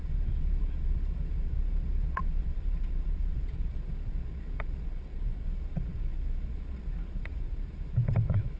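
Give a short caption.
Distant house fire.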